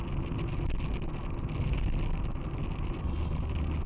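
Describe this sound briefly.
Steady motor-vehicle driving noise: a loud, dense rumble of engine, tyres and wind.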